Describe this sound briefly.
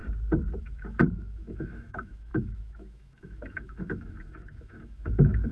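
Wind buffeting the microphone and choppy waves slapping against a small boat's hull, with frequent short knocks and splashes throughout. A faint steady high whine comes and goes.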